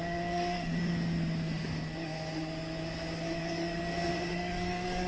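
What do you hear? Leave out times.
Triumph Street Triple 675R's 675 cc inline three-cylinder engine running under way. Its pitch climbs slowly with a few short breaks.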